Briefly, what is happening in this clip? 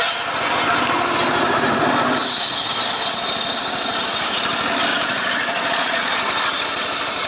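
Homemade engine-driven circular sawmill cutting through a teak log, blade and engine running steadily.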